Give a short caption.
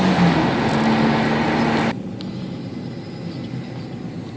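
Honda Civic Si's 2.4-litre four-cylinder heard from inside the cabin.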